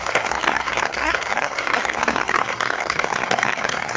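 A crowd of guests applauding: many hands clapping in a dense, steady patter.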